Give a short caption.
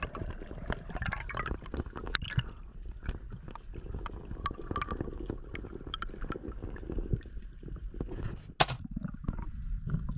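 Underwater sound.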